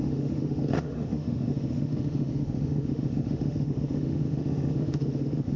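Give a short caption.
Ducati sport bike's exhaust idling steadily alongside other motorcycles.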